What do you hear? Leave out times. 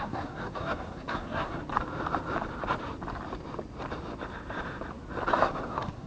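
A runner's quick footsteps going down concrete steps and a dirt trail, a string of irregular scuffs and crunches underfoot.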